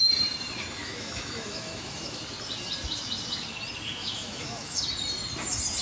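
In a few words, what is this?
bird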